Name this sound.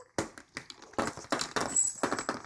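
sippy cup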